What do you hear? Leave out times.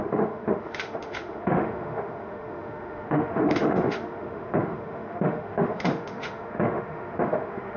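Aerial firework shells bursting: a long, irregular run of sharp bangs, each trailing off in an echoing rumble, several close together at times.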